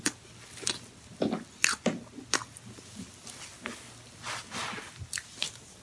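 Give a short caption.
Oven-baked cornstarch chunks, eaten frozen, being bitten and chewed: irregular crisp crunches.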